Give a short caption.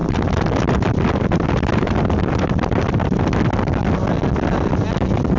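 Motorboat under way, its engine a steady hum beneath heavy wind buffeting on the microphone and rushing water from the wake, as it tows inflatable tubes.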